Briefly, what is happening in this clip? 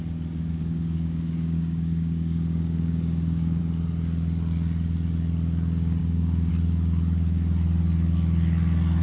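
Cessna 150F's Continental O-200 four-cylinder engine and propeller at full takeoff power.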